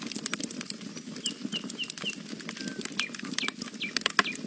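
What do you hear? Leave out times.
Wood campfire crackling, with dense sharp pops and snaps over a steady low rush of burning, and short bird chirps now and then.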